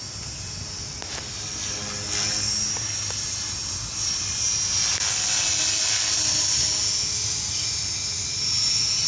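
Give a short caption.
Electric Align T-Rex 450 Pro flybar RC helicopter in flight: a steady high-pitched whine from its brushless motor, gears and rotor, held at one pitch by the governed head speed. It swells louder and fades several times as the helicopter flies nearer and farther.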